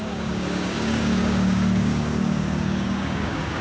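A road vehicle's engine running as it passes close by, a steady low hum that grows louder to about halfway through and then eases off slightly.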